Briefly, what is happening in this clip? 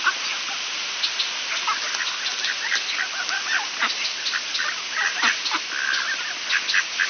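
Flock of mallard ducks calling, with many short quacks and soft chatter following one another close together.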